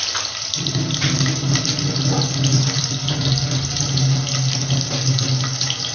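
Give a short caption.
Sliced onions sizzling and crackling in hot oil in a pressure cooker, frying until they change colour.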